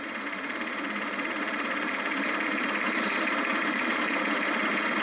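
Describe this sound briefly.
Super 8 film projector running: a steady mechanical whir with a fast fluttering clatter from the film mechanism.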